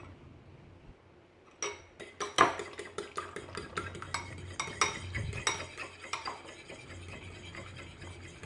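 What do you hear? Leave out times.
Metal fork whisking raw eggs in a ceramic bowl, its tines clicking rapidly and evenly against the bowl.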